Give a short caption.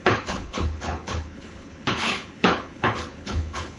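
Knife chopping cilantro and onion on a plastic cutting board.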